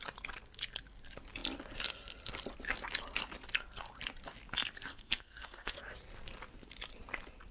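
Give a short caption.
Close-miked chewing and biting on braised crayfish, with many sharp clicks and crunches as the shells are cracked and pulled apart by hand.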